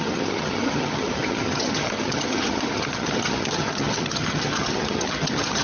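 Steady whirring background noise, like a room fan. A run of small clicks and taps comes about one and a half to five and a half seconds in, from handling close to the microphone.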